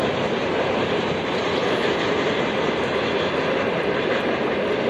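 Train rolling past, a steady rumble of wheels on rail with no let-up.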